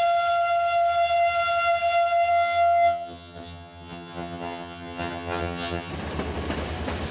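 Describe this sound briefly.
Diesel passenger-train locomotive horn.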